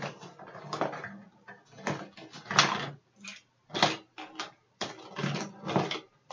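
Someone rummaging through small cosmetic items: irregular clicks, knocks and rustles as things are picked up and moved about, one louder knock about two and a half seconds in.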